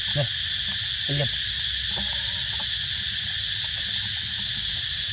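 Steady, shrill chorus of forest insects, with a few brief low calls about half a second, one, and two seconds in.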